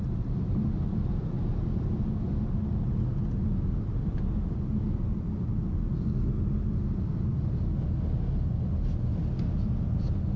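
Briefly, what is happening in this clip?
Steady low rumble of road, tyre and engine noise inside the cabin of a BMW 750d xDrive cruising on the motorway, its quad-turbo 3.0-litre straight-six diesel running evenly with no change in revs.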